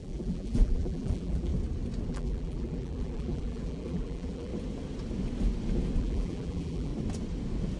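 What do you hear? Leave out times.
Heavy rain on the roof and windscreen of a moving Daihatsu Terios, heard from inside the cabin over a steady low rumble of road and engine noise.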